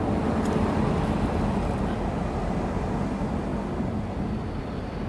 Železniška postaja, Nova Gorica, Slovenija - Prihod vlaka
Train arriving but non-abiding.
Recorded with Zoom H5 + AKG C568 B